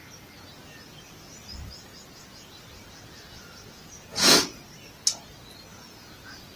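A single short, sharp breath forced out through the nose about four and a half seconds in, as a cord is drawn through the nasal passage, followed a moment later by a brief click.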